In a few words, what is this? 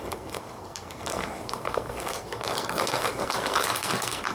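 plastic bag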